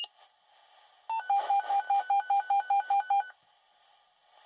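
Fire dispatch radio alert tones: a short high beep at the start, then, a little over a second in, a rapid string of about a dozen identical beeps, about six a second, heard over the radio with faint hiss between.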